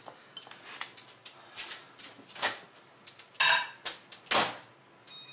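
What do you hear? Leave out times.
Small clicks and knocks of a dish being handled.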